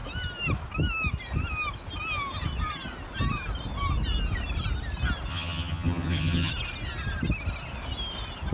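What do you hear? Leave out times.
A flock of gulls calling over the water.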